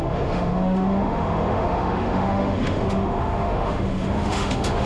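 Rally car engine accelerating hard, heard from inside the cabin. Loose gravel clatters against the car's underside a few times, most clearly near the end.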